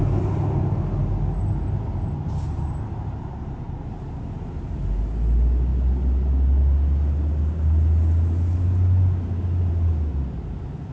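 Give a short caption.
New Flyer transit bus with a Cummins Westport C Gas Plus natural-gas engine running.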